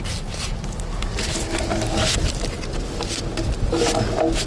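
Footsteps crunching over dry twigs, fallen poles and leaf litter on a forest floor, with a run of small crackles and one louder crack near the end.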